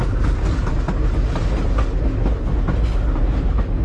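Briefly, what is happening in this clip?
Passenger rail car rolling along the track: a steady rumble of wheels on rails with frequent irregular clicks and rattles.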